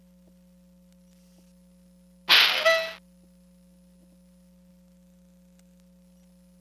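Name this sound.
hum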